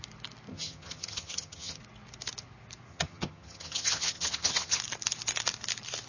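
Foil Pokémon booster pack wrapper being handled and torn open: scattered light crinkles at first, then dense, louder crinkling and tearing from about three and a half seconds in.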